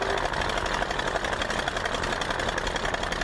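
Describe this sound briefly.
Verner 3V three-cylinder radial engine on a Legal Eagle XL ultralight running steadily at low power, its propeller turning, while the plane taxis.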